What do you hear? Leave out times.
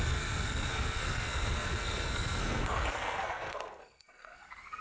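Electric motor and gears of a 1/10-scale Thunder Tiger Phoenix BX 2 RC buggy whining, rising in pitch several times as it accelerates, over the rattle and crunch of its wheels on dirt, heard from a camera riding on the buggy.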